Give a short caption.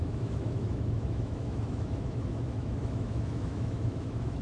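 Car driving at a steady speed: an even, low road and engine rumble with no distinct events.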